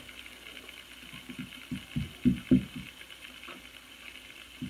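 Fingers tapping softly on a wooden floor: a run of dull, low thumps in the middle, louder toward its end, and more starting again near the end, over a faint steady hiss.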